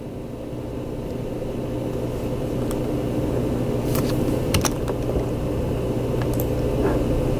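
A few sharp computer keyboard and mouse clicks, bunched about halfway through, over a steady low hum that slowly grows louder.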